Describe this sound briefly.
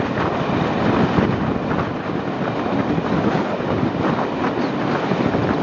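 Steam-hauled train of class 01 locomotive 01 202 running, heard from an open carriage window.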